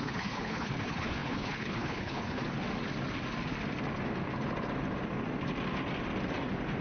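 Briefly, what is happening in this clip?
Concrete batching plant machinery running.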